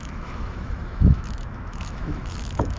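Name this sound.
kayak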